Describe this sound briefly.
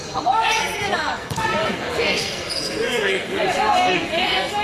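Players' and coaches' voices calling out across a large sports hall during a stoppage.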